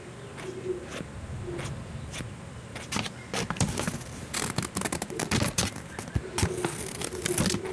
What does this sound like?
Scissor Cutting Paper
Scissors cutting paper
cut, cutting, Paper, ripping, scissor, scissors